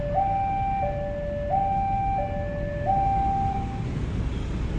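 Railway level-crossing warning alarm sounding a two-tone high-low signal, switching tone about every two-thirds of a second. It cuts off about four seconds in as the crossing reopens after the train has passed, over a low rumble of waiting traffic.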